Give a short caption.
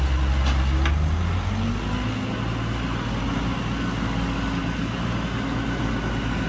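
Heavy diesel earthmoving engine running steadily.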